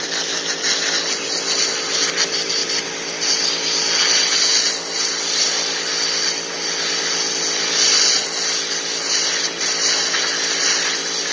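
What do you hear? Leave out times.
Electric pressure washer running steadily, its motor-driven pump giving a constant hum under the hiss of a zero-degree water jet sprayed against a deer hide.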